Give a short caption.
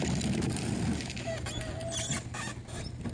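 Hard plastic wheels of a Little Tikes Cozy Coupe ride-on toy car rolling and rattling over a concrete sidewalk and driveway, with many small clicks and knocks.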